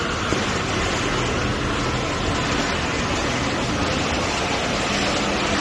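Steady background noise of a large indoor exhibition hall: a constant wash of distant ambient sound with a faint low hum and no distinct events.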